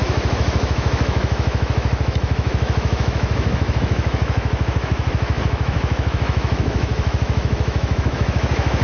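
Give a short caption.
Motorcycle engine running steadily under way, with a deep, fast and even pulsing.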